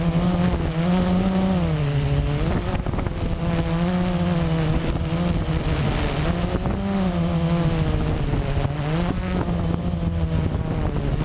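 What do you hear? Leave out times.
Electric motors and propellers of a small radio-controlled drone hovering, heard close from its onboard camera: a steady buzz whose pitch keeps dipping and rising.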